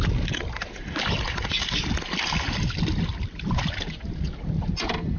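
Wind rumbling on the microphone over water and boat noise around a small open fishing boat, starting abruptly just after the start. A sharp click stands out about five seconds in.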